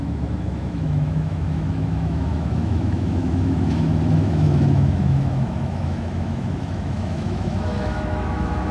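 Low, steady engine rumble of vehicles crossing the tracks, louder a bit past halfway as a car drives through and then a motorcycle. Near the end a steady chord of several tones comes in on top.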